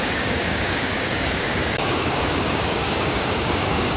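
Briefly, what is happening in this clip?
Steady rush of water pouring through a dam's floodgates, an even noise that never breaks.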